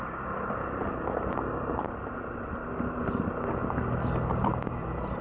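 Steady outdoor background noise with a vehicle engine running nearby, its low hum strongest about two thirds of the way in, and a few light clicks.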